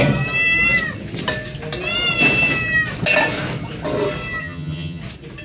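Three high-pitched animal cries, each under a second and dropping in pitch at the end; a single sharp knock a little past the middle is the loudest moment.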